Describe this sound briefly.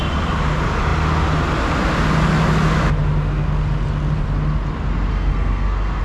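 City street traffic.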